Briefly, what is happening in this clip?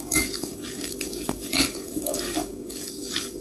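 A metal utensil clinking and scraping against a glass salad bowl while shredded cabbage salad is tossed: about a dozen irregular clinks, a few ringing briefly.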